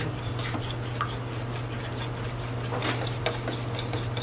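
A spoon stirring in a small ceramic cup, scraping and lightly clinking against its sides as cornstarch is dissolved in water, over a steady low hum.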